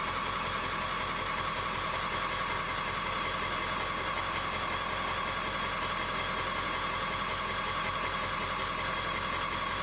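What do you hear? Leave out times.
Ford F-250's Powerstroke V8 turbodiesel heard from under the truck: the engine pitch rises and falls as the truck pulls away lightly and slows, with a high whine falling in pitch.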